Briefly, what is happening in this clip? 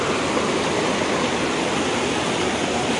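Waterfall.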